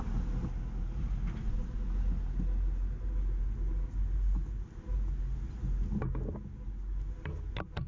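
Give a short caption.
City street traffic: a steady low rumble.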